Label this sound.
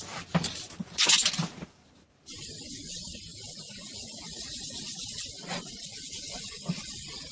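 spray can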